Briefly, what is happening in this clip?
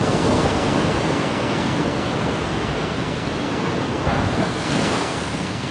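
Big ocean waves crashing on the shore, the surf swelling and ebbing in long surges.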